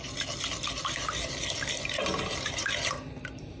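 A metal spoon stirring and tapping in a pot of watery broth, making soft liquid sloshes and many small, light clicks against the pot.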